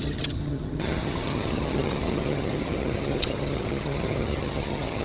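Steady surf and wind noise on the microphone, with a single sharp click about three seconds in.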